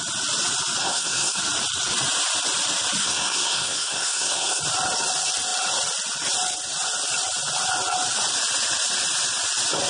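Sliced fresh mushrooms and cashews sizzling in hot oil in a nonstick frying pan as they are stir-fried, a steady hiss. About nine and a half seconds in, a handful of sliced celery is dropped into the pan.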